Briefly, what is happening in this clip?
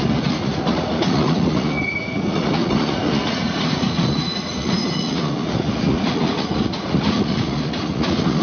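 EF510 electric locomotive hauling a container freight train pulling away, its wagons rolling past with wheels clacking over rail joints.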